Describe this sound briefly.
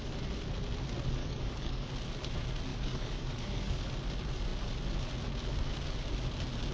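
Heavy rain drumming steadily on a car's roof and windshield, heard from inside the cabin, over a low, steady rumble of the car.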